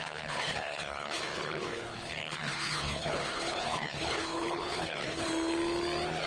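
Self-designed electric radio-controlled helicopter flying aerobatics: a whine from the motor and rotor that bends up and down in pitch as it swoops, with several loud whooshes of the rotor blades.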